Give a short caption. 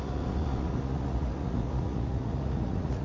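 Suzuki GSX Bandit motorcycle engine running at a steady cruise, its note holding nearly even, under a heavy low rumble of wind and road noise on the riding camera's microphone.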